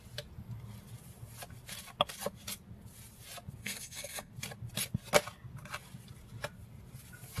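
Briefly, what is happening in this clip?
A deck of tarot cards shuffled by hand, soft irregular riffling snaps and rubbing, with cards drawn from the deck and laid down.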